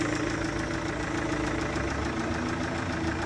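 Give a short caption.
Chevrolet Captiva VCDi 16V four-cylinder common-rail diesel idling steadily. The engine is losing compression past one injector through a failed injector-to-cylinder-head seal, which blows combustion gas.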